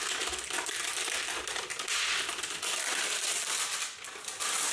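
Packaging crinkling and rustling steadily as air cleaner parts are unwrapped by hand, with one sharp tap about two seconds in and a short lull near the end.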